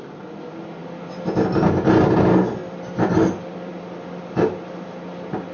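Microwave oven running with a steady electrical hum, while a halved grape arcs into plasma inside. The plasma gives a loud buzzing burst about one and a half seconds in, then shorter bursts three more times.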